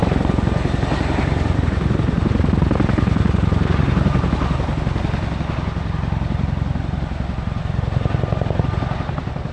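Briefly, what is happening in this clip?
Military helicopter rotors.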